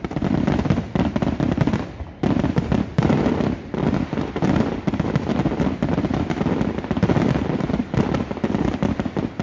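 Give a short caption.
Fireworks finale.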